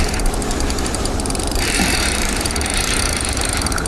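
Spinning reel on an ice-fishing rod clicking rapidly in two stretches, about half a second in and again near the end, while a big lake trout pulls against the bent rod.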